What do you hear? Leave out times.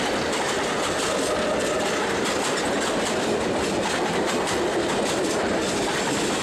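Passenger cars and a caboose of an excursion train rolling past close by at speed, their wheels clattering over the rail joints in a loud, steady rush.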